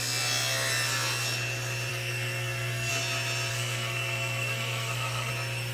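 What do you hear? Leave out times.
Table saw running steadily while a crosscut sled carries a plywood test piece through the blade.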